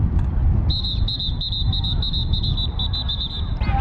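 A high-pitched tone beeping in quick, even pulses from about a second in until near the end, over a low rumble of wind on the microphone.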